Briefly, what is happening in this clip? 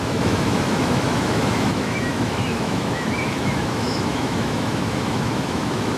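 Steady rushing of a fast-flowing stream.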